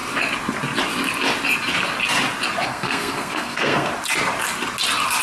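Close-miked chewing of a mini cheeseburger slider: irregular soft mouth clicks and smacks, a few louder ones in the second half.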